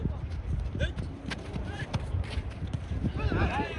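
Players shouting to each other during a soccer match, with short calls scattered through and a cluster of shouts near the end, over a steady low rumble of wind on the microphone. A couple of sharp knocks about a second in.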